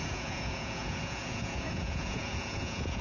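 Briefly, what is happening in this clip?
Steady jet aircraft engine whine and rumble.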